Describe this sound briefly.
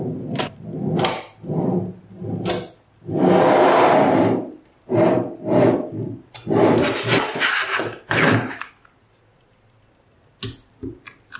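Small magnetic balls clicking and clattering as strips of them are snapped together and pressed onto a larger build.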